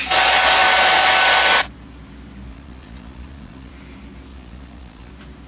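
Aerosol hair spray sprayed along a wig's lace front to glue it down. A short hiss is followed by a longer, steady spray of about a second and a half that cuts off suddenly; then only faint room tone.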